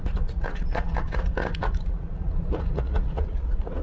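Slate pencils being bitten and chewed: a quick run of sharp, dry crunches and clicks, with a short lull a little past halfway, over a steady low hum.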